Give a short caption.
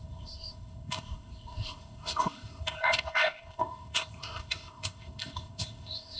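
Cooked crab shells cracking and crunching as crabs are picked apart and eaten by hand, heard as irregular sharp clicks and snaps.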